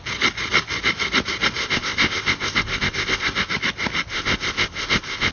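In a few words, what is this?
hand saw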